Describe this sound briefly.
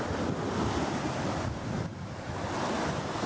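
Sea waves breaking and washing over granite shore rocks, a steady surging roar of surf, with wind buffeting the microphone.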